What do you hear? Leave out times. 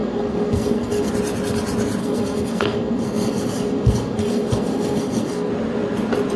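Hand wire brush scrubbing a cast aluminum part on a steel table.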